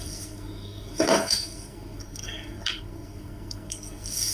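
Small clicks and knocks of hard plastic and metal parts being handled and fitted together: the yellow plastic motor housing and metal end cap of a 12 V air compressor. There is one louder knock about a second in, a lighter click near three seconds, and a short rustle near the end.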